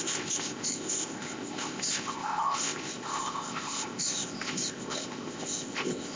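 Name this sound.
scratching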